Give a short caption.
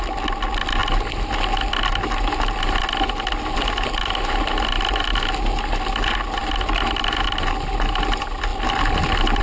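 Mountain bike rolling over a bumpy grass-and-dirt forest track: continuous rattling of the bike and crunching tyre noise, close to the microphone.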